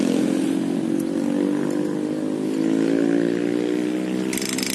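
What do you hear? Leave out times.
Small engine of a passing road vehicle running.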